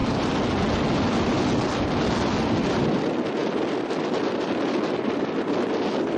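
Heavy wind buffeting on the microphone, its low rumble easing off about three seconds in, with a BMW E30 rally car's engine running behind it as the car drives along the stage.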